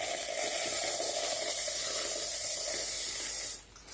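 Puleva aerosol whipped-cream can spraying cream from its nozzle, a steady hiss that cuts off near the end.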